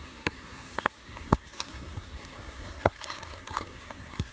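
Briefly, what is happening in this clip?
Rain falling on a swimming pool, a steady hiss with many individual drop taps, picked up by an iPhone's microphone.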